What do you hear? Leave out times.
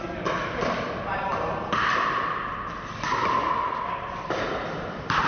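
Pickleball paddles striking a hard plastic ball in a rally.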